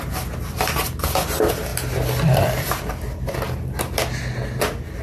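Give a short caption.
Stiff cardstock being handled and pressed into shape by hand.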